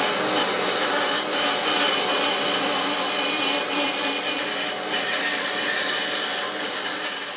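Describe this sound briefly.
Bandsaw running and cutting curves in a thick softwood board.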